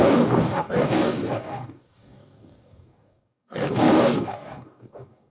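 A lion roaring. There is one loud roar in two surges over the first two seconds, then a quieter stretch, then a second roar about four seconds in that fades out.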